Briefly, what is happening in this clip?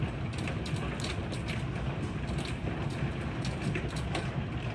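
Hail and heavy rain pelting a wooden deck: a dense, steady downpour with many sharp ticks of hailstones striking the boards and railing.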